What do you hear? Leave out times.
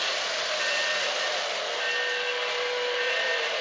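O-gauge model steam locomotive and freight cars running on three-rail track, a steady rumbling rail and wheel noise, with short high tones repeating at an even pace.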